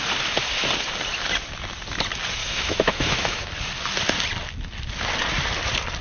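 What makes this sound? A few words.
wind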